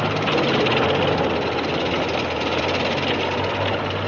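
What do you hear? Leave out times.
T-34 tank running and driving.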